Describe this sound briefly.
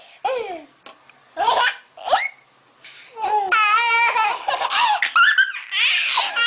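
A baby laughing in repeated high-pitched bursts of giggles and belly laughs, with a young girl laughing alongside.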